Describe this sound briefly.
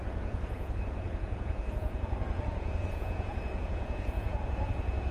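Boeing 767-300 jet engines running at taxi power as the airliner turns onto the runway: a steady whine over a constant low rumble.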